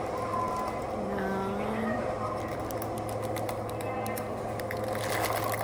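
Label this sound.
plastic bag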